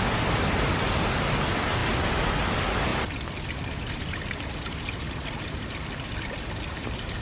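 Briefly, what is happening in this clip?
Heavy rain pouring down onto waterlogged ground and standing water.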